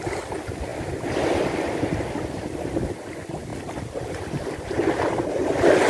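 Sea waves washing against the shore, with wind buffeting the microphone. A larger wave washes in near the end.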